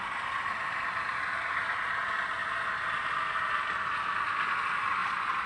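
ALCO 244 turbocharged diesel prime-mover sound from a TCS WOW DCC decoder, played through the model locomotive's small speaker: a steady, thin engine rumble with no deep bass, running under throttle.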